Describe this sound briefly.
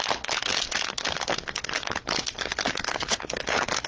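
Cellophane wrapper of a basketball card pack crinkling and crackling in the hands as it is torn open, a dense run of sharp crackles.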